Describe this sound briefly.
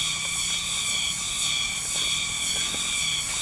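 Steady high-pitched insect chorus running on without a break.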